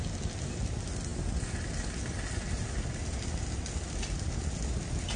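Chicken drumsticks sizzling over charcoal on an open grill: a steady hiss with a few faint crackles, over a low rumble.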